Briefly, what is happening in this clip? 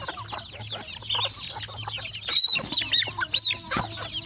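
A flock of chickens and chicks feeding.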